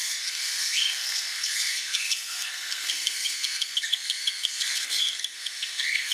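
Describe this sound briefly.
Cockatiel chick giving food-begging calls while being syringe-fed: runs of rapid, high repeated chirps with short rising calls between them.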